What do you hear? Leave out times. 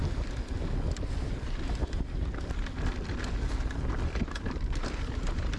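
Wind buffeting the camera microphone and knobby tyres rolling over a dirt and rock trail as a mountain bike descends at speed, with frequent clicks and rattles from the bike over rough ground.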